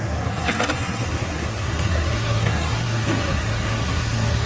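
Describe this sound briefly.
Yanmar ViO40-2 mini excavator's diesel engine running as the machine digs, its note dipping and rising as the hydraulic arm and bucket work. A few sharp knocks come through over the engine.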